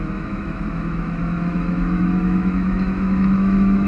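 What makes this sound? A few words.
car engine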